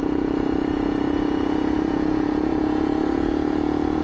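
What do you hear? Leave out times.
Yamaha XT dual-sport motorcycle engine running steadily while the bike rides along at an even pace.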